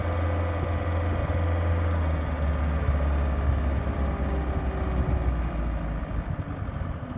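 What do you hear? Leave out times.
2015 Bobcat T590 tracked skid steer's 66 hp diesel engine running at idle.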